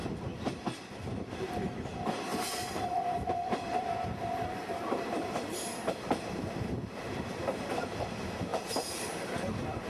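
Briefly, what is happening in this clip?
KiHa 48 diesel railcar heard from its open-windowed trolley car while running, its wheels clicking over the rail joints over a steady rumble.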